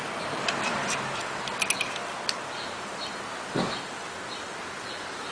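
Scattered light metallic clicks and taps as a braided-hose AN fitting and an aluminium adjustable wrench are handled, with a duller thump about three and a half seconds in, over a steady background hiss.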